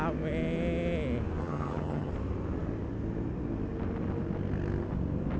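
Motorcycle engine running steadily at a city cruise, the rider's own Honda CBR250RR parallel twin, with other motorcycles of a group ride around it.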